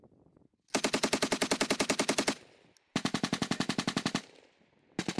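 M240B medium machine gun firing three long bursts at about ten rounds a second, each burst a second and a half or more long with short pauses between; the third runs on past the end.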